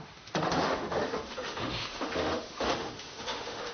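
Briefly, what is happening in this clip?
Sheet-metal casing of a scrapped HVAC unit being wrenched and bent by hand, scraping, rattling and clanking.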